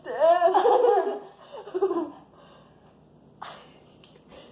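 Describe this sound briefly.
Young girls laughing in short bursts.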